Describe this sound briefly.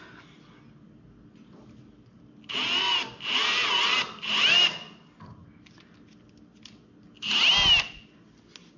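Cordless drill turning a 10-32 tap into thin metal at slow speed with the clutch set low, run in repeated short bursts. The motor whine rises and falls in pitch with each squeeze of the trigger, with a few small clicks between bursts.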